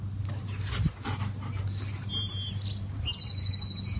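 A golden retriever whining faintly in a few short, high-pitched peeps in the second half, with a soft thump about a second in.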